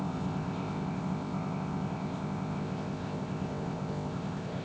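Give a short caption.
New Holland TC5050 combine harvester running steadily while harvesting barley: a continuous engine and machinery hum.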